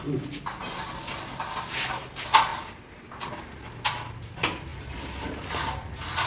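Hollow square metal bar knocking and scraping against a plastered and tiled wall as it is slid and repositioned by hand, with about half a dozen sharp knocks, the loudest about two and a half seconds in.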